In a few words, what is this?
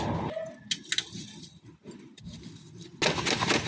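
grill basket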